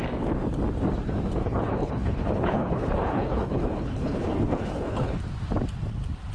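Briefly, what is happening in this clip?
A propeller aeroplane flying overhead.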